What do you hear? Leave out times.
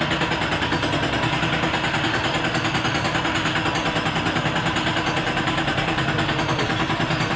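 Roller coaster chain lift hauling the train up the lift hill.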